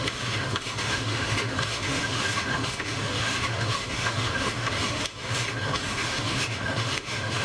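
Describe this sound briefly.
Coffee beans being stirred in a clay roasting pot: a steady scraping and rustling made of many small ticks.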